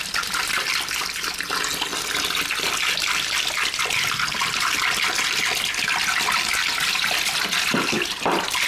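Hot water pouring in a steady stream into a plastic cooler, splashing onto a cornmeal and sugar mash.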